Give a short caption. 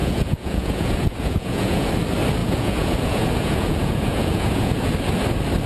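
Wind rushing over the microphone of a motorcycle riding at speed, a loud, steady rush that covers the engine.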